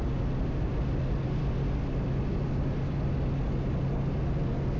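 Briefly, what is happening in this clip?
Steady wind rush on the camera microphone of a moving motorcycle, with a constant low engine drone underneath, as a Bajaj Dominar 400 is ridden at a steady speed.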